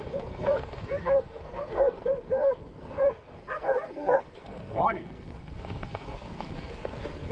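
A dog barking in a fast run of short barks, about two or three a second, that stops about five seconds in. Under the barks is the steady noise of bike tyres rolling over grass.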